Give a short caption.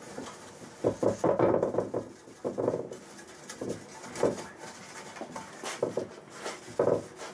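A cloth damp with white spirit wiping the bare cast-iron table of a JET JWBS-18Q bandsaw in quick rubbing strokes, with light knocks against the table. It is cleaning off the factory's protective coating.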